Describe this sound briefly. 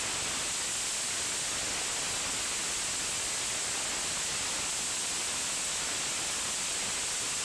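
Loud, steady rush of wind over a camera mounted under a small airplane's wing in flight: an even hiss, brightest in the high range, with no engine note standing out.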